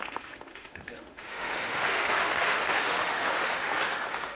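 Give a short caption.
A crowd applauding.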